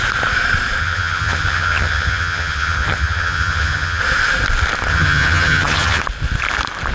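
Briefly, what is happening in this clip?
Water and a rider rushing down the inside of an enclosed plastic water-slide tube: a steady rushing sound with many irregular knocks and low thumps as the body and camera bump the tube walls.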